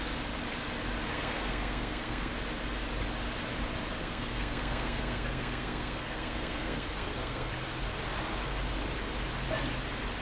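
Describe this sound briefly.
Steady background noise.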